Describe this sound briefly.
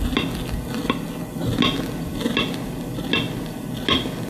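Knife cutting through a soufflé omelette on a ceramic plate.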